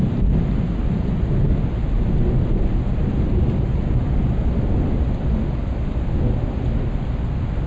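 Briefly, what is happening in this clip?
Thunder rumbling.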